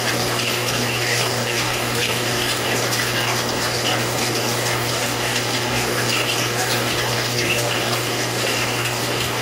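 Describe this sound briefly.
Saltwater aquarium's water circulation running: steady trickling and dripping water over a constant low hum from the tank's pump and filtration.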